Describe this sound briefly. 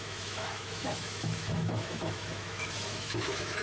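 Dishes being washed by hand at a kitchen sink: tap water running with a steady hiss, and scattered sharp clinks and clanks of glasses, cutlery and stainless-steel bowls being handled.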